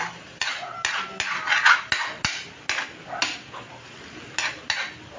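Metal spatula scraping and knocking against a metal wok while stirring cubed meat, about a dozen irregular strokes, loudest around one and a half seconds in.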